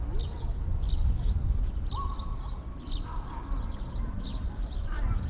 Poznan, Jana III Sobieskiego housing estate - urban void algorithm
tall apartment buildings create a concrete tank that nicely reverberates any sound made among its space. gives an impression of being in great void. kids playing in the sandbox. grandmas walking kids around play area.
Poznan, Poland, 18 April 2014, ~10:00